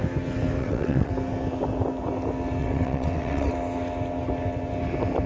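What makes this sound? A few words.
outboard motor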